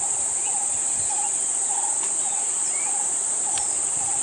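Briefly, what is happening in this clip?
Steady high-pitched insect chorus, one unbroken buzz.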